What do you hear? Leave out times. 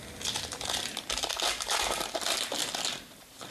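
Foil wrapper of a Panini Prizm Draft football card pack crinkling as it is handled and torn open, in two bursts of crackling.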